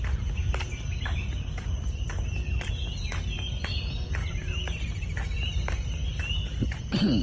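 Many small birds chirping in quick sharp calls over a steady high insect buzz. A brief loud thump comes near the end.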